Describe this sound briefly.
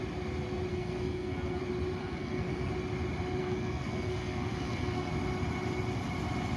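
Claas Jaguar 980 self-propelled forage harvester chopping maize, its cutterhead and blower giving a steady hum over the engine, together with a Fendt 936 tractor pulling a Claas Cargos wagon alongside. The din grows steadily louder as the machines draw nearer.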